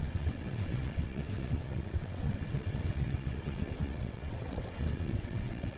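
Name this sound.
train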